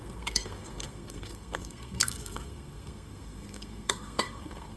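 Close-miked chewing of food, with scattered soft crunches and wet mouth clicks. A metal fork clinks against the ceramic soup bowl a couple of times about four seconds in.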